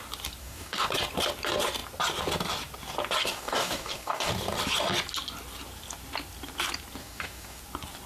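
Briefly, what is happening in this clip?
Close-miked chewing and crunching of mouthfuls of Chinese takeout food, a steady run of small wet clicks.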